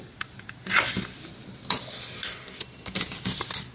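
A sheet of 15 cm kami origami paper being folded corner to corner and creased flat by hand: a handful of short, crisp paper crackles and rubs, with a cluster near the end.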